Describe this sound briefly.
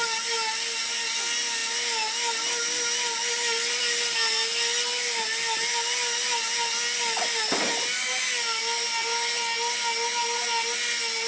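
Electric palm orbital sander running continuously as it is pushed across a wooden board, a steady motor whine whose pitch wavers slightly under hand pressure, with a few faint knocks.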